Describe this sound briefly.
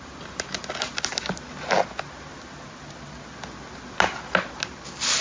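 Hands pressing and squishing slime with a cracking crust, giving dense crackling and crunching.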